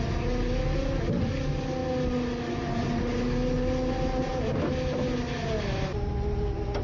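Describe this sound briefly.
Fishing boat's engine and deck machinery running with a steady droning whine that wavers and drifts in pitch, over the rush of the boat through the sea.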